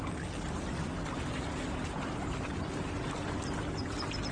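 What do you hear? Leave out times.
Water lapping and trickling gently against stones at the shoreline, a steady gurgling wash.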